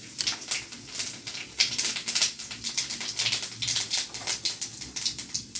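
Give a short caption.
Cumin seeds crackling in hot oil in a kadai, a quick, irregular patter of small sharp pops as the seeds temper.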